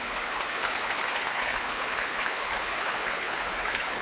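Steady applause from the arena audience.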